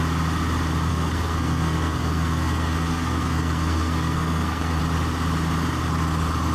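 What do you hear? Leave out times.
Twin piston engines and propellers of an L-26B (Aero Commander) droning steadily in cruise flight, heard from inside the cockpit, with a slow, regular pulsing running through the drone.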